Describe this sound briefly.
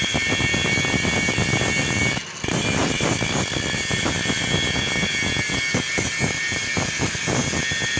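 Handheld angle grinder grinding a steel pipe: a loud, steady, high-pitched whine with the hiss of the disc on metal, broken by three brief gaps.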